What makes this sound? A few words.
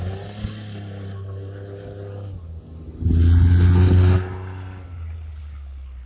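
UTV engine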